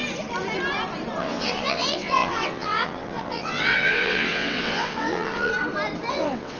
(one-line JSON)
{"title": "Bad Orb, Hauptstrasse, St. Martins-Umzug - Laternelaufen 2018", "date": "2018-11-08 17:32:00", "description": "A kindergarden in Bad Orb walks with the children, the parents and the organisers through Bad Orb with lanterns, singing traditional songs about St. Martin, a common practice in Germany, in catholic towns like Orb they sing songs about the saint st. martin. Recorded with the H2 by Zoom.", "latitude": "50.23", "longitude": "9.35", "altitude": "176", "timezone": "Europe/Berlin"}